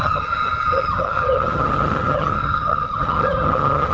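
Riders' long, high-pitched held screams, twice, with shorter whoops between, over the rush of water and the raft sliding through the water slide's funnel.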